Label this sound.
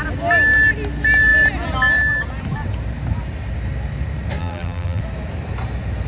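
backup alarm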